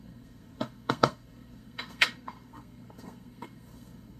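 Measuring spoon clicking and tapping as spoonfuls of cinnamon are scooped from a large spice bottle and tipped into a mixing bowl. It is a string of sharp light taps, some in quick pairs, spread over a few seconds.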